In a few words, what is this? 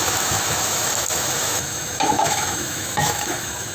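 frying pancake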